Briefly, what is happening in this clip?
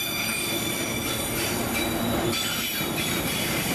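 Freight train wagons, container flatcars and boxcars, rolling past close by: a steady loud rumble of steel wheels on rail, with a high-pitched wheel squeal running over it and a few knocks from the wheels and couplers.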